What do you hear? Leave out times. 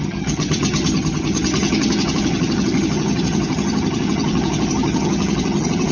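Small engine of a walk-behind rice harvester running steadily.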